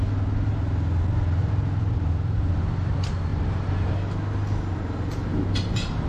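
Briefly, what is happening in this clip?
A vehicle engine running with a steady low rumble throughout.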